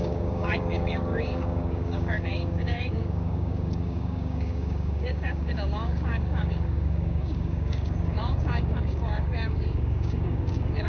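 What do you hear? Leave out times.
A motor vehicle's engine rumbling close by.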